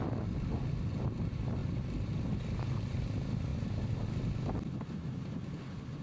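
Motorcycle engine running as the bike rides along, a steady low hum that quietens a little about four and a half seconds in.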